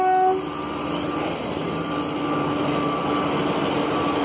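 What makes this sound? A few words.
train horn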